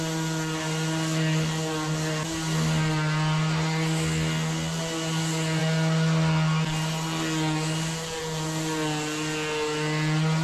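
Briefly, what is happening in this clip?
Ryobi random orbital sander running against a wooden board, a loud steady motor hum with a dense gritty sanding hiss.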